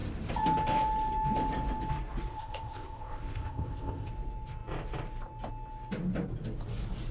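Elevator cab signal: a single steady ringing tone starts sharply about half a second in, holds for about five and a half seconds and cuts off, over light clicks and rattles of the cab and doors.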